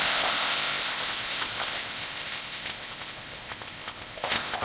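Soil and rock sliding down an excavation's cut face in a landslide: a loud rushing hiss of falling earth and stones that slowly fades, with a second surge of falling debris a little under four and a half seconds in.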